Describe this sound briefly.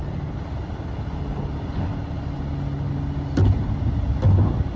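Peterbilt New Way Sidewinder garbage truck's engine running steadily at low speed as the truck turns.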